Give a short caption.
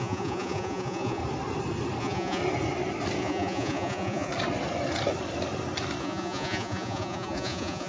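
Steady roar of a gas wok burner.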